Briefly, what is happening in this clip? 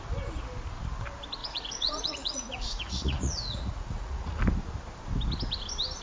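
A small songbird sings three phrases of quick, high, sweeping notes, with low rumbling thumps in between.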